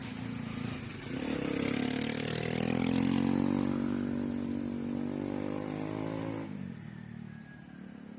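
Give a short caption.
Road traffic: a vehicle engine rises steadily in pitch as it accelerates past, the loudest sound, and cuts off abruptly; later two more vehicles go by, each a brief swell of noise.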